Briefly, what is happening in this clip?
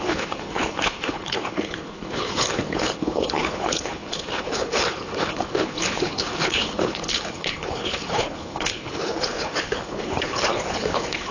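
Close-miked eating: several people biting into and chewing grilled chicken legs, a steady run of wet smacks and small clicks.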